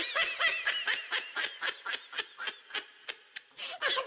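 High-pitched giggling laughter, a quick run of short pulses at about five a second.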